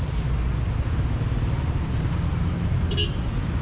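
Rush-hour road traffic: a steady low rumble of vehicle engines and road noise, with a brief high tone about three seconds in.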